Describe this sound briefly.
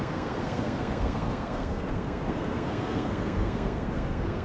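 Sea water washing and splashing around a kayak under way, with wind buffeting the microphone.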